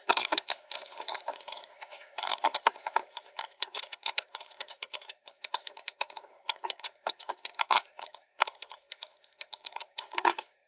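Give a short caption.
Dense, rapid clicking and tapping from hand-soldering LED leads on a circuit board with a soldering iron and solder wire, over a steady hum of several tones. It starts and stops abruptly.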